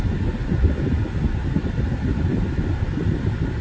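Steady low rumble inside the cabin of a 2018 VW Atlas: the engine idling, with the air-conditioning blower running.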